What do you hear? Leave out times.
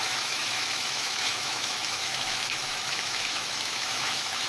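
Small whole fish frying in hot oil in a wok: a steady sizzle.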